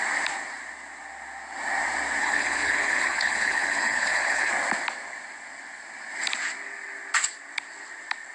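Steady outdoor background hiss with a low hum that stops about halfway, and a handful of sharp clicks, the loudest two together about halfway, then several more near the end.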